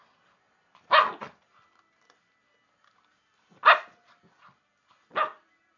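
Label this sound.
dog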